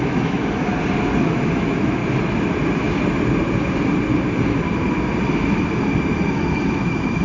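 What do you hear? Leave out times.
Moskva-2020 metro train arriving at an underground station.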